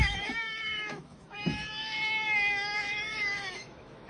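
Orange cat meowing: a run of short meows, then one long drawn-out meow of about two seconds, then another short meow near the end.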